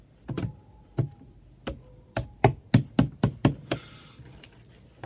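Slime being pressed and patted by hand on a hard surface: a string of about ten sharp taps and knocks, coming quicker between about two and four seconds in.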